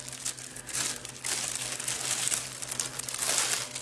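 Plastic packaging crinkling and rustling in uneven swells as a pack of two fleece baby sleepers is opened and the sleepers are pulled out.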